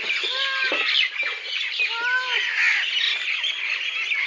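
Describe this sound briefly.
Many small birds chirping busily.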